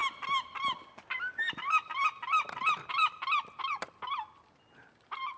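Geese honking in a rapid series of short calls, about three a second, with a brief pause near the end.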